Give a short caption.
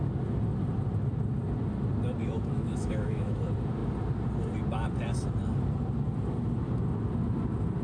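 Steady cabin noise of a Chevrolet Spark cruising at highway speed: an even, low road-and-engine rumble that holds constant throughout.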